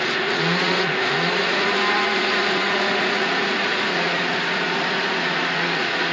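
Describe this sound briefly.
Vacuum cleaner running steadily on a carpet floor mat, its motor pitch dipping and recovering several times as the nozzle is worked over the pile, with a few sharp knocks of the nozzle.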